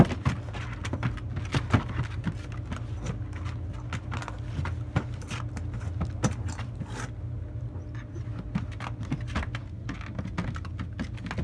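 German Shepherd puppies playing in a hard plastic kiddie pool: a busy, irregular patter of claws clicking and scratching on the plastic as they scramble and tug at toys, over a low steady hum.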